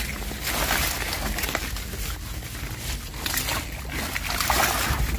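Water sloshing and swishing with rustling leaves as a bamboo eel trap is handled among water plants, in repeated swishes, with one sharp click a little under two seconds in.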